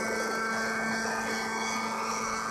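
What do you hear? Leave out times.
Radio-controlled Bell 206 LongRanger scale helicopter on a Thunder Tiger Raptor 50 running, its nitro glow engine and rotor giving a steady whine that fades as it flies away.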